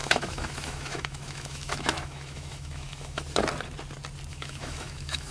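Gym chalk crunching and crumbling as hands squeeze it, in crisp bursts about four times, over a steady low hum.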